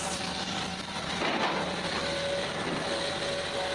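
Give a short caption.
Doosan Daewoo 340LC-V crawler excavator's diesel engine running steadily.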